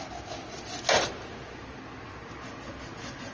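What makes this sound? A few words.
knife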